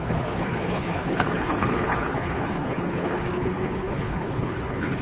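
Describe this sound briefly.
Outdoor city ambience.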